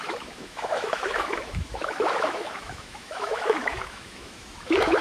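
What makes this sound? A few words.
water splashing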